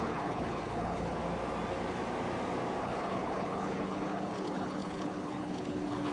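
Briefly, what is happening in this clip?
Inside a city bus on the move: the engine running steadily under road noise.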